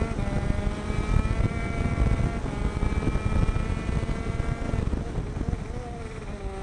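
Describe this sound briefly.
A 125cc two-stroke KZ shifter-kart engine heard from on board, running at high revs. Its pitch falls as the kart slows for corners.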